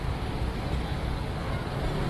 At the roadside, Sound from the Restaurant, Traffic Sound, Very hot weather